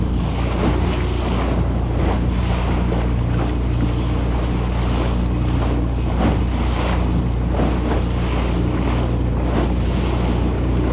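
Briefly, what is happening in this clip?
A classic wooden motorboat under way, its engine running at a steady hum under a constant rush of water along the hull and wind buffeting the microphone.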